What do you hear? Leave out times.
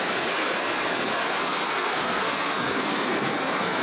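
The River Tees cascading down the rocks of Cauldron Snout waterfall: a steady, even rush of white water.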